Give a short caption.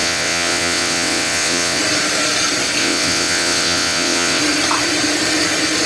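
Water running steadily from a bathroom tap, an even hiss with no breaks.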